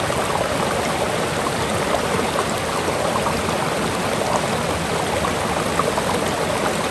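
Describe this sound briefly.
Mountain creek flowing, a steady rushing of water.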